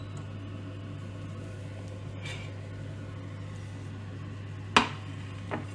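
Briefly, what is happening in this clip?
Steady low electrical hum of a running kitchen appliance, with a few sharp knocks.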